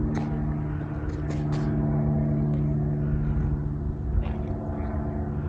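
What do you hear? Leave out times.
A steady low machine hum with an even, unchanging pitch.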